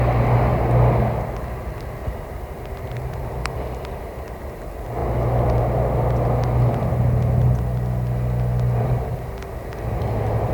Polerady, Czech Republic - Insistent sound from the Best factory with rain
Recorded on a very dark wet October evening. The rain is hitting my coat, which leaks. Best make stone, tiles and concrete architectural products.
20 October